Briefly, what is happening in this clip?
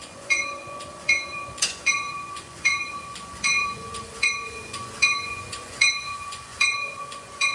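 Amtrak Pacific Surfliner train pulling out cab car first.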